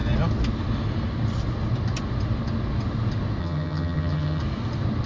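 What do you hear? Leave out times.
Car interior noise while driving.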